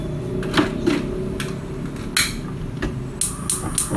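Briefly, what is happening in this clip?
Knife chopping vegetables on a cutting board: a few scattered knocks.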